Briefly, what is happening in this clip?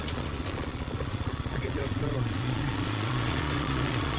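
ATV engine running as the quad rides along a gravel dirt road.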